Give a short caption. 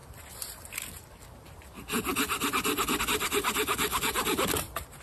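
A hand blade rasping back and forth through a wet branch in two bursts of fast strokes, with a few sharp clicks of wood between them.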